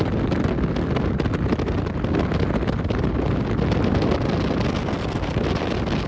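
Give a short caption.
Steady rush of wind buffeting the microphone on a moving boat, mixed with the dull running noise of the boat's motor.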